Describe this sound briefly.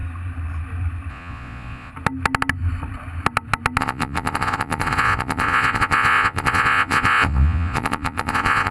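Farr 40 racing sailboat under way: a steady low rush of wind and water with occasional thumps.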